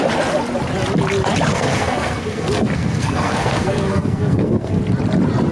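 Outdoor river ambience around a small wooden rowboat: steady water and wind noise with faint talking and a few sharp knocks.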